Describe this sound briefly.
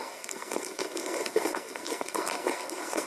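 Handling noise from a leather Fossil satchel being turned over: scattered clicks and taps from its brass hardware and zip, with rustling of the leather and lining.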